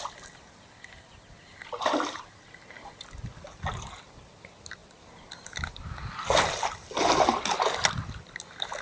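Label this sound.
water splashing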